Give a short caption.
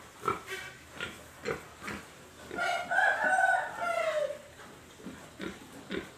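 Domestic pig grunting in a run of short grunts.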